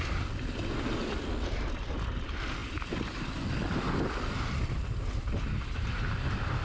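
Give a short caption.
Wind buffeting the camera microphone and the knobby tyres of a Specialized Kenevo SL e-mountain bike rumbling over a rutted dirt trail on a fast descent, with occasional knocks from the bike hitting bumps.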